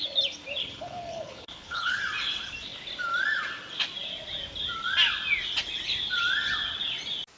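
Several small birds chirping and twittering, with a whistled call repeated four times, each note rising and then holding, about once every second and a half. The birdsong cuts off suddenly near the end.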